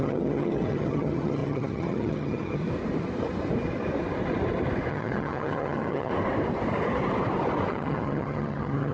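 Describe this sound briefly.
Freight train of empty flat wagons rolling past, the wheels rumbling and clattering over the rail joints in a continuous run.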